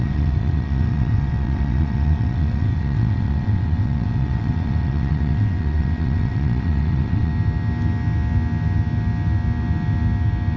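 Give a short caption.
Boeing 737 jet engines at climb thrust heard inside the cabin just after takeoff.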